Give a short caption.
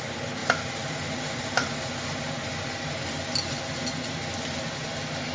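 Cooked rice being tipped into a cooking pot for layering a biryani, with a few sharp clinks of the serving vessel against the pot.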